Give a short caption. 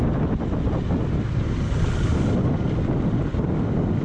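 KTM Duke 390's single-cylinder engine running at low road speed, with wind buffeting the microphone.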